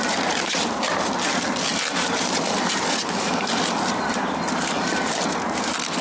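Plastic cling film crinkling and crackling as it is wrapped and pressed around a horse's hoof over a freshly applied crack repair, in irregular crackles with a sharper one just over half a second in.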